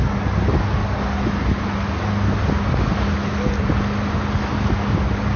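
Small open tour boat under way: its motor running with a steady hum, mixed with wind buffeting the microphone and water rushing past the hull.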